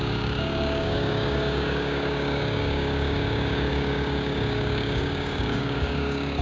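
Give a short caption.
Petrol walk-behind lawn mower's small single-cylinder engine running steadily while cutting grass.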